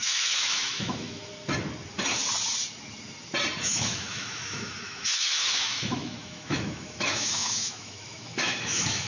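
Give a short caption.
Plastic cup thermoforming machine running through its cycle.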